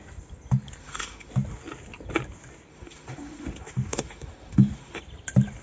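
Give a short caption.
Glass wine bottle used as a rolling pin, rolling out pizza dough on a board: a series of short, irregular knocks and thuds.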